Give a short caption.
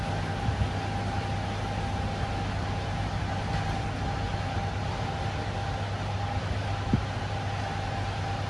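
Inside an IFE Metis-HS high-speed traction lift car travelling up at speed (rated 210 m/min): a steady rushing noise with a constant low hum and a faint steady whine, and a few faint clicks.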